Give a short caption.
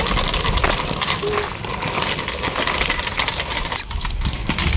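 Wind rumbling on a handheld camera's microphone, with scattered clicks and scuffs.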